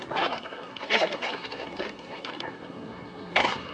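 Metal shovel scraping and digging into stony soil at the bottom of a grave, with loose dirt and gravel pattering. There is a strong scrape about a second in, a sharper stroke near the end, and smaller scrapes between.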